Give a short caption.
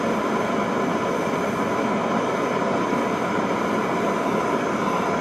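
Gas torch flame burning with a steady hiss, heating a gun frame and its filler pieces for silver soldering.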